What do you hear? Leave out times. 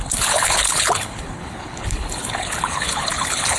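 Shallow swamp water trickling and sloshing as it is stirred while a crawfish trap is checked, with scattered small knocks.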